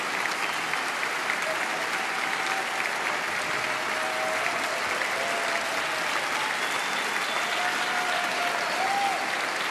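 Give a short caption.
Concert audience applauding steadily.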